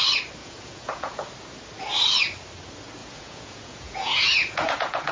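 An eagle owl giving harsh, hissing screech calls, each about half a second long and falling in pitch, one about every two seconds. Near the end a quick run of sharp clicks comes as it spreads and flaps its wings.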